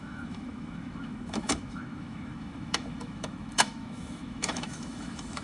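Epson L385 ink-tank printer mechanism working: a steady low hum broken by several sharp clicks, the loudest a little before four seconds in.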